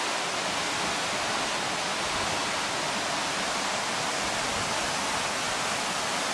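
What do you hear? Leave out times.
Waterfall pouring down a rock cleft into a pool, a steady, loud rush of falling water that holds unbroken throughout.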